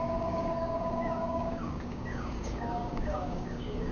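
A small dog, a Yorkshire terrier, whining: a long steady high whine, then a series of short falling whimpers and squeaks.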